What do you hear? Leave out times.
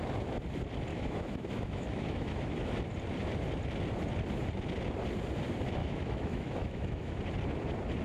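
Steady wind rush and road noise from a Lincoln Mark VIII cruising along a road, picked up by a camera mounted on the outside of the hood, with the wind hitting the microphone directly.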